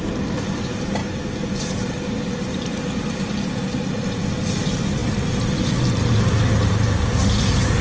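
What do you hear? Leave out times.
Hot oil sizzling steadily in a large kadai as urad dal vadas deep-fry.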